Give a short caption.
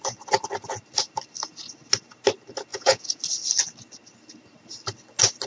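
Small irregular clicks, taps and scratching as hands peel a hot-glued plastic window piece off a handmade craft truck and handle the pieces on a wooden tabletop.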